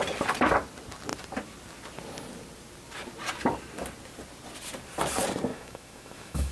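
Scattered paper rustles and light handling knocks as a printed LP insert and record jacket are turned and moved by hand, the loudest rustle about half a second in, with a soft low bump near the end.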